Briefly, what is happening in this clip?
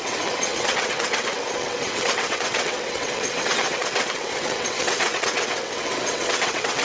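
GO Transit bilevel commuter train passing close by: a steady rush of wheels on rail with regular clicks over rail joints and a sustained ringing tone.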